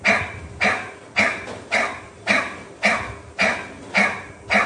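A man's rapid, forceful 'ha' exhalations through the open mouth, about two a second, each a sharp breathy puff that fades quickly. This is a kapalabhati-style breathing exercise done through the mouth, with the belly pumping the air out.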